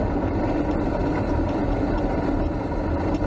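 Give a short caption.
Steady low-speed engine and rolling noise of a Nissan Frontier flat-towing a Max II 6x6 amphibious ATV, heard from the towed 6x6.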